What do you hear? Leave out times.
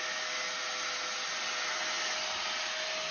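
Angle grinder with a cutting disc running steadily, a high even whine over a strong hiss, as the disc cuts into a hard metal ring.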